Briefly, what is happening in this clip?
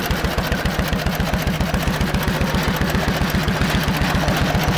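New Way engine off a Centaur tractor running with a fast, even firing beat.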